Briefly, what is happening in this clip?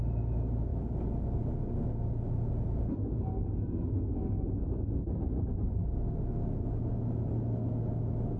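Kintetsu 5800 series electric train running, heard from inside a motor car: a steady, loud rumble of wheels on rail and traction motors driven by a Mitsubishi GTO-VVVF inverter.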